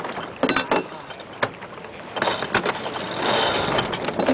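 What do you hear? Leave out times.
Crew handling sail and lines on a J/35 racing sailboat's deck: irregular knocks and clicks of lines and deck hardware.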